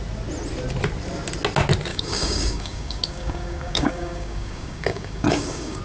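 Sunflower oil bottle being handled over a frying pan: scattered faint clicks and taps, the loudest about one and a half and five seconds in, with a brief soft hiss between them.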